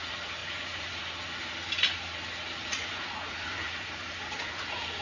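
Marinated chicken sizzling steadily in an aluminium kadai, with a metal spatula knocking against the pan twice, a little over one and a half and two and a half seconds in, as it is stirred.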